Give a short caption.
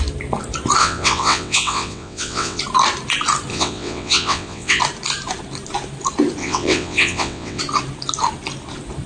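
Close-miked eating of pani puri: crisp puri shells crunching and wet chewing, with many sharp irregular clicks.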